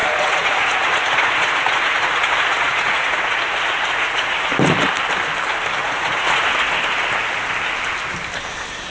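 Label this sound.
applause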